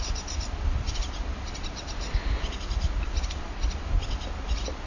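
Tit nestlings in a nest box giving high, thin begging calls, short clusters of rapid chirps repeated every half second to a second, over a steady low hum.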